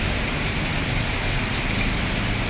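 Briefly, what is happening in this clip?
Rain falling, a steady hiss.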